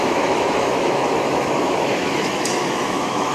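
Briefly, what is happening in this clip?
Oxyacetylene torch flame hissing steadily while preheating a thick aluminium plate to about 400 °F for TIG welding.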